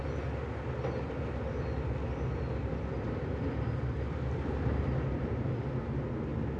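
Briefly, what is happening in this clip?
Diesel engine of a small harbour tug running, heard from the bank as a steady low drone.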